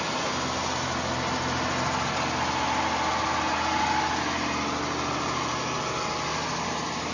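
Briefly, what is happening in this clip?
Hitachi EX400H hydraulic excavator's diesel engine running steadily at idle.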